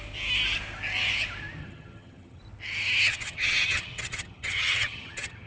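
Birds calling in short, harsh, repeated notes, about seven calls, with a cluster of sharp clicks in the second half. A low steady rumble sits underneath.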